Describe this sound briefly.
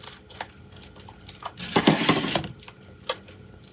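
Homemade slime being stretched, squeezed and kneaded by hand.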